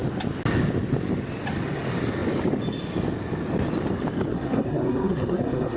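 Wind buffeting the microphone over steady road and traffic noise from a vehicle moving through town traffic.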